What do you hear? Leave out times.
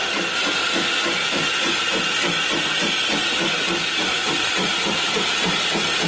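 Steam locomotive approaching under power: its exhaust chuffs in a steady rhythm that grows louder as it nears, with a hiss of steam.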